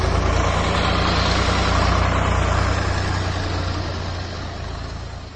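Swaraj 744 FE tractor's diesel engine running steadily as it hauls a heavily loaded sugarcane trolley past, growing louder to about two seconds in and then fading away.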